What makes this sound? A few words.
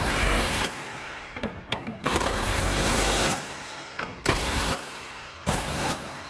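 impact wrench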